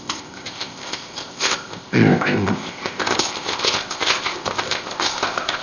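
Packaging of a scent sample crinkling and rustling in the hands as it is handled and opened, in irregular bursts that grow busier in the second half. A short hum of voice breaks in about halfway through.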